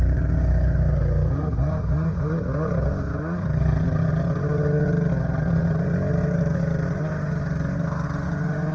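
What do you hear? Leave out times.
Stand-up jet ski's two-stroke engine running hard, its pitch rising and falling with the throttle, over the rush of water.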